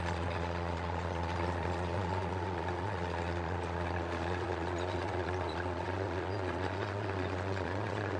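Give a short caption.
Komatsu crawler bulldozer's diesel engine running steadily with a low, even drone while the machine works over a crushed-stone road bed.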